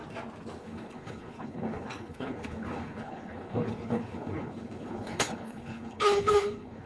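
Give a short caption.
Electric streetcar running along street track, heard from inside the car: a steady low hum under the rolling noise, with scattered sharp clicks and knocks from the wheels and body.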